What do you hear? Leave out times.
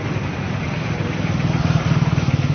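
A motor vehicle engine running with a steady low rumble that grows gradually louder, as if coming closer.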